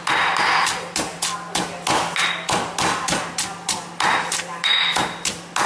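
Wooden pestle pounding moist curry paste of shallots, dried chillies and lemongrass in a stone mortar, about three thuds a second, under a steady low hum.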